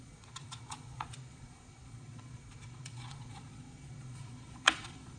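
Small scattered clicks and taps of star nuts and a license plate bracket being handled and threaded by hand onto a motorcycle's undertail bolts, with one sharper, louder click about four and a half seconds in. A low steady hum runs underneath.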